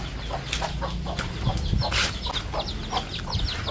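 Chickens clucking, with a quick run of high chirps from about halfway through. Scattered soft thuds of footsteps in slippers on dirt sound underneath.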